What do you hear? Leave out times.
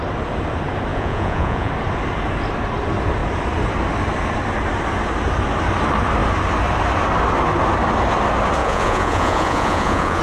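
Steady city traffic hum along a riverbank.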